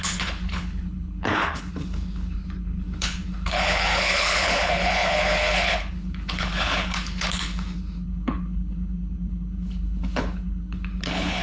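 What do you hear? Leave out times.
Cordless drill running in several bursts.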